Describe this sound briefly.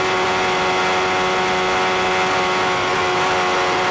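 Sport motorcycle engine running at steady high revs at motorway speed.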